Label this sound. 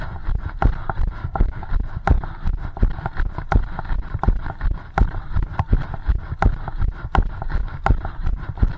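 footsteps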